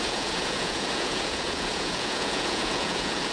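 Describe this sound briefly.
Heavy rain on a car's windscreen and roof, heard from inside the cabin as a steady rushing hiss, mixed with tyre noise on the wet road.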